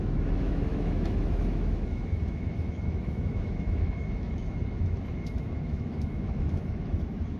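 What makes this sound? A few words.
truck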